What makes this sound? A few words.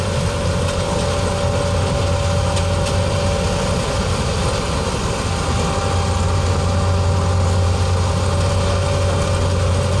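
tractor engine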